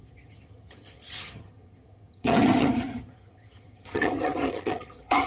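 Metal cooking pot and utensil clattering as goat meat is added to a pot of goat trotters: a heavy thud about two and a half seconds in, then scraping and a sharp clink near the end.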